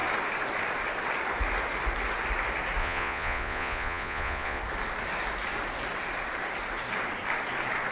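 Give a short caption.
Audience applauding steadily for the whole stretch, a dense, even patter of many hands clapping.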